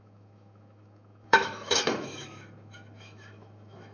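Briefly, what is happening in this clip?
Metal ladle knocking and scraping against a stainless steel pot while sauce is served into a ceramic bowl.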